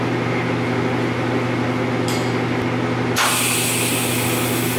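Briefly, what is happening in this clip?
Welding machine humming steadily while the welder sets up a TIG weld.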